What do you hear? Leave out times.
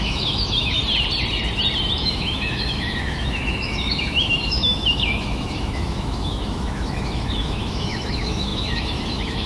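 Several birds chirping and singing with short, varied calls throughout.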